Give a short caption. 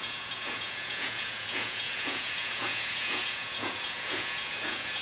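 Baldwin 2-8-0 steam locomotive approaching unseen.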